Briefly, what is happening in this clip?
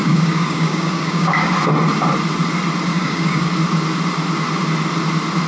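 Steady mechanical hum, like a small motor or fan running.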